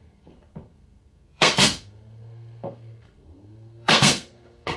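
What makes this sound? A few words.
pin nailer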